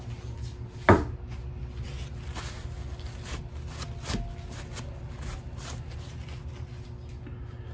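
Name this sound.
wiping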